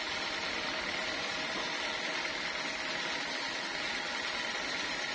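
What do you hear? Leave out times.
Large sawmill band saw running steadily as its blade cuts lengthwise through a teak log, an even, unbroken machine noise.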